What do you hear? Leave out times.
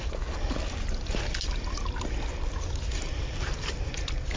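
Water sloshing and dripping as a drowned raccoon and a chain-staked trap are hauled out of a muddy creek edge, with a couple of sharp clicks along the way.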